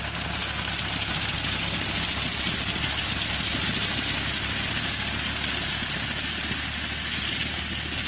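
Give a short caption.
Powertrac 445 tractor's diesel engine running steadily under load while working a paddy reaper, with a hiss over the low engine note.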